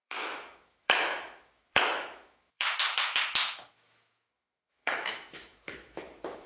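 A rod striking a homemade instep protector worn on the foot, each hit ringing briefly. There are three separate strikes, then a quick run of about five, then another run of strikes near the end.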